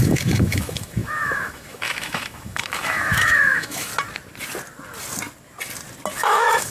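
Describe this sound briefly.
Crows cawing.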